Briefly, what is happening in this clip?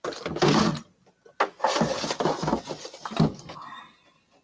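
Rubber-stamping supplies handled on a craft desk.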